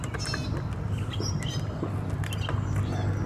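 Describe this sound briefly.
Thin plastic water bottles crinkling and crackling as they are chugged from and collapse, with scattered sharp crackles and a few short high squeaks over a steady low hum.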